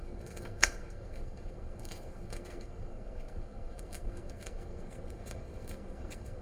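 Kitchen scissors snipping the whiskers and sharp head spikes off raw shrimp: a sharp snip about half a second in, then scattered quieter snips at an uneven pace.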